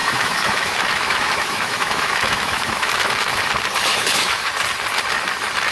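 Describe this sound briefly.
Running noise of a passenger express train heard through an open coach door: a steady rush of wheels on rail and wind.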